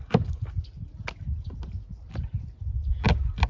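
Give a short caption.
Kitchen knife cutting through small fish and knocking on a wooden cutting board.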